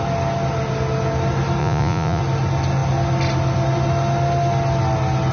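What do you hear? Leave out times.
John Deere 8400R tractor's six-cylinder diesel engine running steadily under load as it pulls a drainage plow through the soil.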